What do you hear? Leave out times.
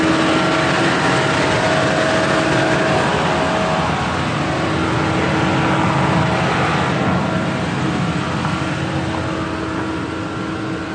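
2015 Chevy Cruze engine idling steadily, just restarted after a water pump and belt tensioner replacement, with a few steady held tones over the running noise.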